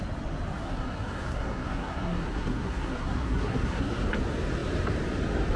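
Steady outdoor background noise, a low rumble with a light hiss over it, with a few faint ticks in the last two seconds.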